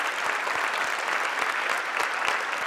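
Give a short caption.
A large seated audience applauding.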